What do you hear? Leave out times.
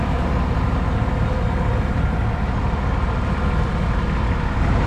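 Diesel engines of a small farm tractor and a combine harvester running, a steady, unbroken drone.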